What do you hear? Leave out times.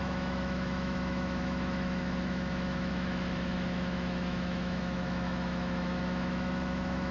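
Two-seat paramotor trike's engine and caged propeller running steadily in flight.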